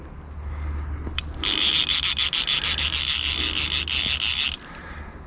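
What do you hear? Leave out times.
Fly reel's click-and-pawl drag ratcheting in about five fast buzzing bursts.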